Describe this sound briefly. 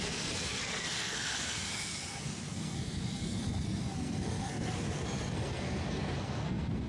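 Amtrak passenger train passing close by at speed, led by EMD F40PH diesel locomotives.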